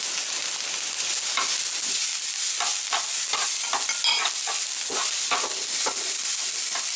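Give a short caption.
Chopped onions and curry leaves sizzling in oil on a flat dosa griddle.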